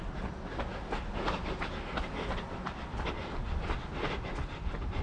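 A runner's footsteps on a paved lane at running pace, about three strides a second, over a steady low rumble.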